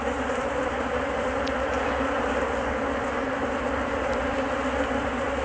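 A strong honeybee colony humming steadily around its opened hive, a low, even buzz.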